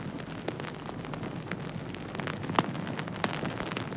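Ground fire in dry undergrowth and grass, crackling with irregular sharp pops over a steady hiss; one pop stands out a little under three seconds in.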